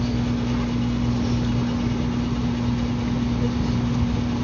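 Steady low electrical mains hum with a faint hiss, from the powered-up amplifier's power supply and toroidal transformer on the test bench.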